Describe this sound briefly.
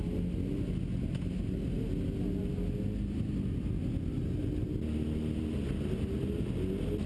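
Sport motorcycle engine running under way, its pitch rising and falling several times with throttle and gear changes.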